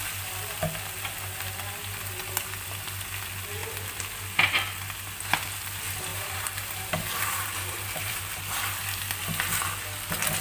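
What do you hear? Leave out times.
Chicken and button mushrooms in thick teriyaki sauce sizzling in a frying pan while a wooden spatula stirs them, with irregular clicks and scrapes of the spatula against the pan.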